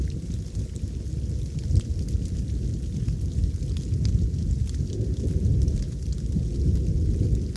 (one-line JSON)
{"title": "Breitbrunn, Deutschland - Thunderstorm with light rain", "date": "2022-08-10 20:00:00", "description": "The highlands here in the Nature Park are an area for extreme weather conditions. There has been no rain here for weeks!! The water levels in the entire area are at their lowest water level in years! Forest fires have been raging for weeks and making the situation worse. All we can do is hope for a rainy autumn and a snowy winter. The climate crisis is hitting this area with full force for the sixth year in a row.\nLocation: Nature Park Germany\nAugust 2022\nSetup:\nEarSight omni mic's stereo pair from Immersive Soundscapes\nRode Blimp\nAudio-Technika ATH-M50x headphone\nAbleton 11 suite\nFilmora 10\nIphone 8plus", "latitude": "50.01", "longitude": "10.72", "altitude": "333", "timezone": "Europe/Berlin"}